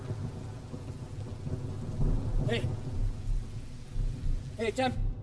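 Heavy rain falling steadily, with a low, rolling rumble of thunder underneath.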